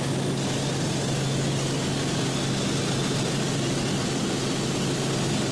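Helicopter in flight heard from inside the cabin: a steady drone with a constant low hum under an even rushing noise.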